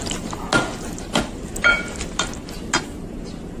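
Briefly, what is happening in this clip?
Raw beef strips and sliced garlic being mixed in a glass bowl, with about ten sharp clinks against the glass scattered through.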